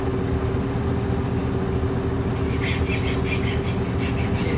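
A steady machine hum with a constant low drone. From a little past halfway, a quick, even run of light clicks.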